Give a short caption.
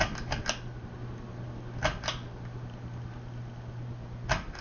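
Tatung Hugger ceiling fan motor humming steadily. Five short runs of sharp, rapid clicks cut across the hum.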